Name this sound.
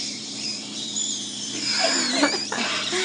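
blowing egg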